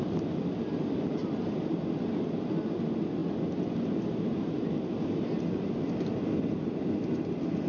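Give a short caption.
Cabin noise of a Boeing 737-900 taking off, heard from a window seat over the wing: its CFM56-7B turbofans at takeoff thrust, with the rush of the takeoff roll carrying on into the initial climb. It is a loud, steady, low noise that holds constant throughout.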